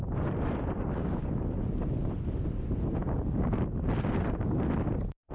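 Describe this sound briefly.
Wind buffeting a head-mounted action camera's microphone: a loud, steady low rumble that goes on throughout.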